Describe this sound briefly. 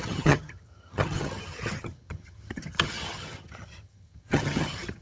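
Hands rummaging through clear plastic storage drawers packed with boxed makeup: small cardboard boxes, plastic tubes and bottles clattering and rustling against each other, in irregular handfuls with short pauses, as the drawers are pulled open.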